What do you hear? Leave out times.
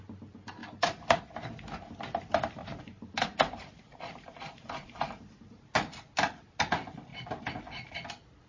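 Screwdriver tightening the screws of a CPU heatsink in a Dell Precision T3500 workstation: irregular clicking, with a few short pauses.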